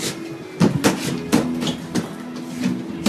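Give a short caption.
Punches landing on a hanging heavy punching bag: about a dozen sharp smacks in irregular flurries.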